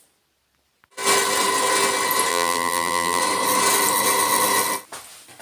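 An electric drill runs steadily, drilling the second dowel-pin hole through an aluminium adapter plate. It starts about half a second in and stops about four and a half seconds in.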